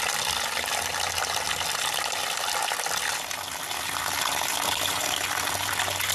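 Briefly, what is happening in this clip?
Water running steadily from a bamboo pipe and splashing onto the rocks and over mussel shells held under the stream.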